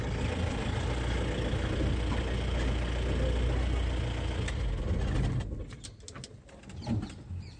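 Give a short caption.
Vehicle engine idling steadily.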